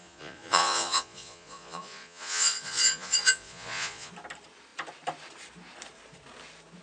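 Metal tools clinking and scraping against the nut and threaded stud of a car's anti-roll bar link, in short irregular bursts with the loudest around a second in and again around three seconds in, as a ring spanner is fitted onto the seized nut.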